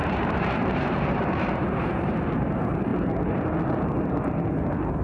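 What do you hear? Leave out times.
Steady, dense rumble of a missile's rocket motor as it climbs after launch.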